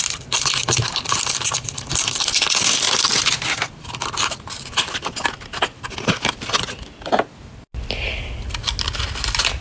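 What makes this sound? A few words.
packaging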